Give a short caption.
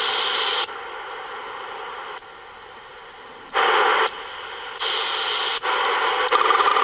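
Static hiss from the small speaker of a Vogurtime AM/FM radio kit as its tuning dial is turned, the noise jumping up and down in level.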